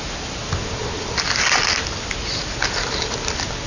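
Dry, papery onion skin crinkling as it is peeled off by hand, faint, with the loudest crackle about a second in and a few smaller ones around it.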